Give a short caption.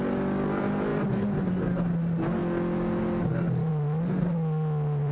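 VW Polo 1.4 rally car's engine heard from inside the cabin at stage pace, revs shifting with the throttle and gear changes.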